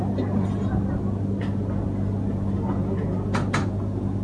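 Metal spatulas scraping and tapping on the steel cold plate of an ice cream roll station, with two sharp clicks close together about three and a half seconds in, over a steady low hum.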